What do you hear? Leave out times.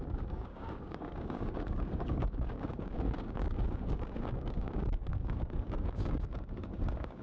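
Steady wind buffeting the microphone, a continuous low rumble, with a few sharp knocks scattered through it.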